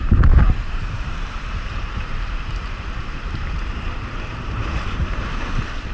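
Ocean surf breaking and washing over rocks, a steady hiss, with wind rumbling on the microphone and one loud low buffet about half a second in.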